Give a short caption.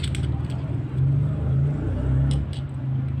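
Small scattered clicks and taps of a screwdriver and metal terminal screws on a porcelain lamp socket being worked by hand.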